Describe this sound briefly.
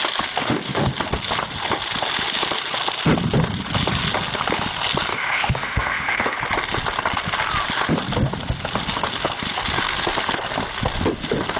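Fireworks display: a dense run of shell bursts and crackling, with many bangs and crackles in quick succession throughout.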